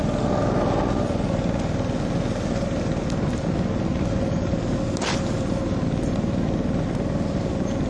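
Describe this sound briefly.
Husky mini snowmobile engine running under load as it is ridden through snow.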